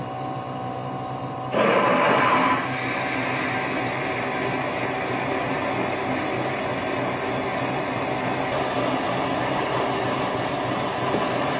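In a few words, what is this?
lathe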